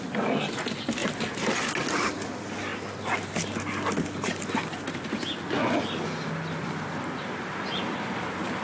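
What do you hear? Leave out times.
A Greater Swiss Mountain Dog and a smaller dog play-fighting.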